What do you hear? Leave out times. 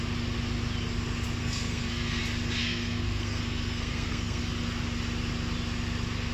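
Car engine idling with a steady, even hum. A few faint brief swishes come through over it.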